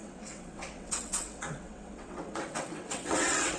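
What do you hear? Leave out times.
Wooden cabinet panels knocking and scraping as the wall cabinet is handled and worked on. A few light knocks come first.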